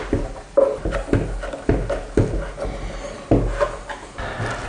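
Hand screwdriver turning a screw through the wooden back wall of a bird box into the camera's mount: a series of soft, irregular clicks and scrapes of tool, screw and wood.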